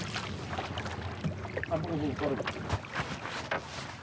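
On board a small wooden pirogue at sea: a low steady hum under wind and water noise, with a few sharp knocks on the hull near the end and brief voices in the background.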